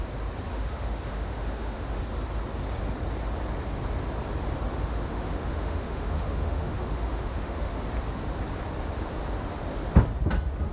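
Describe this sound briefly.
Steady rushing noise of a creek running over shallow rapids, with a low rumble beneath it. A single sharp knock.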